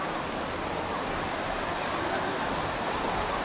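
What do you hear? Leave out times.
Ocean surf washing on a beach in a steady, even rush.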